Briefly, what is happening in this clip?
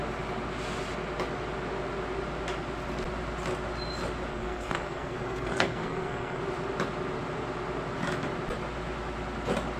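Steady machine hum, with scissors cutting knit fabric on a table over it.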